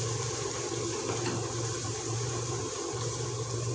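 Chopped onion and green chilli sizzling in oil in a kadai over a gas flame, a steady even hiss while being sautéed.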